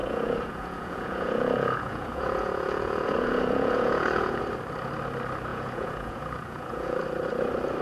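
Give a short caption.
Off-road motorcycle engine heard close up from the rider's own bike.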